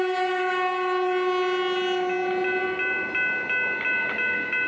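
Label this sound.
train horn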